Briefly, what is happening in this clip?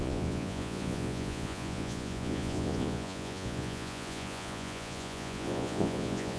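Rain falling steadily through a thunderstorm, with thunder rolling again and again in low swells.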